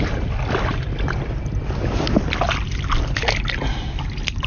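Shallow water sloshing and lapping among rocks as a small hooked sea bass is brought in at the water's edge, with a few sharp clicks and taps, over a steady low rumble of wind on the microphone.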